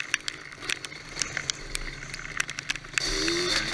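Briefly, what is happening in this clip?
ATV engine running and revving up and down on an off-road ride.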